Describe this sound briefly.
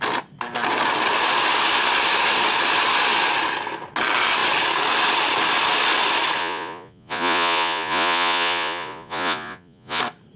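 Plastic housing of a XUI orbital sander clicking and knocking as it is handled and pried apart.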